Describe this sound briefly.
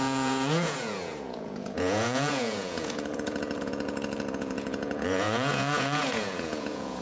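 A two-stroke chainsaw revved up and down repeatedly, dropping back to a fast, chattering idle between the revs.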